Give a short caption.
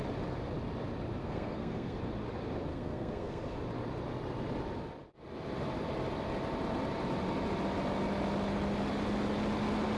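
Wind rushing over the microphone of a moving vehicle on the road, with a faint engine note underneath.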